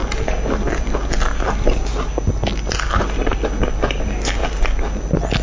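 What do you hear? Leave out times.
Close-up mouth sounds of someone eating crumb-topped cream puffs: many small crackly crunches and clicks of chewing.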